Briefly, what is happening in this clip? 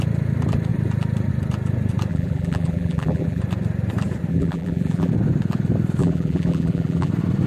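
Hooves of a Sindhi mare trotting on a tarmac road while she pulls a two-wheeled cart, a steady clip-clop.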